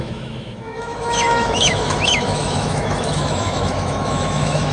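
A bird calls three times in quick chirps between about one and two and a half seconds in, over steady outdoor background noise with a faint low hum. The first second is a low train rumble dying away.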